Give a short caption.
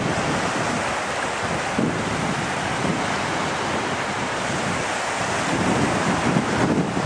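Low sea surf washing into shallow water on a sandy beach, a steady hiss of breaking waves.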